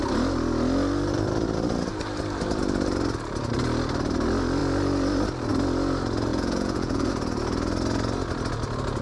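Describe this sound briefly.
Small off-road engine running hard, revving up and down over and over as the machine picks its way over roots and ruts, with clattering from the bike over the rough ground.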